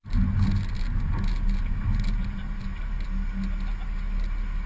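Steady low rumble of idling and passing car engines in road traffic, with faint light ticking.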